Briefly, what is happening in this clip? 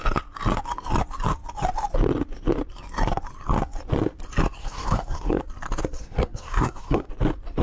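Thin, hollow ice shells crunching and cracking as they are bitten, chewed and broken apart.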